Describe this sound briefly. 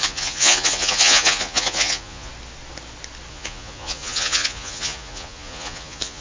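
Plastic trading-card pack wrappers crinkling and tearing as packs are ripped open and handled by hand.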